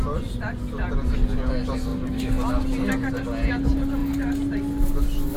Railway Station, Katowice, Poland - (56) Buying train ticket
Buying train ticket at the Railway Station in Katowice.
binaural recording with Soundman OKM + Zoom H2n
sound posted by Katarzyna Trzeciak